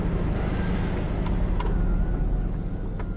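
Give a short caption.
Car engine running with road noise, heard from inside the cabin, with a few light clicks.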